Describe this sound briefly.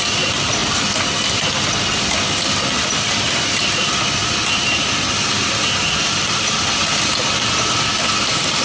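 Automatic transformer magnetic-core assembly machine running.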